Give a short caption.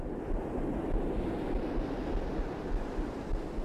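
Ocean surf.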